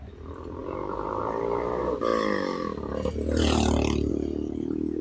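Motorcycle engine passing close by in road traffic, its pitch sliding down around the middle and the sound loudest about three and a half seconds in.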